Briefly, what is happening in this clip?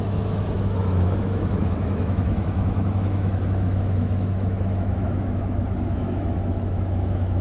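Heavy diesel engine of a LiuGong bulldozer running steadily as it pushes dirt.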